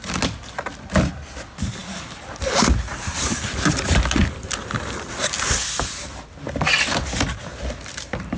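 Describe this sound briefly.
Cardboard shipping box being opened with a knife: tape being slit and cardboard flaps handled, a string of knocks and scrapes.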